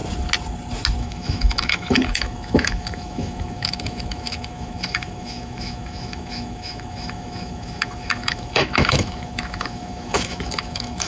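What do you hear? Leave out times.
Small screwdriver working at the battery-cover screw of a plastic infrared thermometer, with the tool and the carabiner clip being handled.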